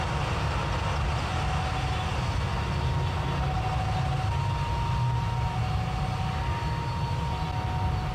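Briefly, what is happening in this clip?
Jet engines of a Batik Air Airbus A320-family airliner at high power as it rolls away down the runway on its takeoff run: a loud, steady low rumble with a hiss over it and faint whining tones that come and go.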